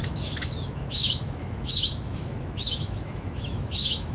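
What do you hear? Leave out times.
Baby hummingbird chirping.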